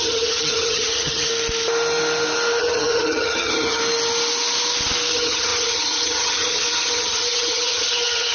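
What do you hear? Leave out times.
Upright vacuum cleaner running over carpet, its motor holding a steady whine, with scattered short crackles of debris being sucked up.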